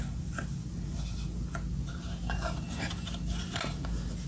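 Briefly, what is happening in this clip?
Small plastic stick scraping pressed eyeshadow out of the pans of a plastic makeup palette, with irregular sharp clicks and taps as it knocks the palette, over a steady low hum.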